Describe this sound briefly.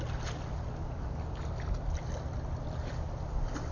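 A tiger wading through a shallow pond, the water sloshing and splashing irregularly with its steps, over a steady low hum.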